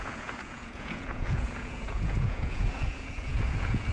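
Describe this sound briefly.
Wind buffeting the microphone of a GoPro on a moving mountain biker, with tyres rolling on a dirt trail and a few sharp rattles of the bike over rough ground.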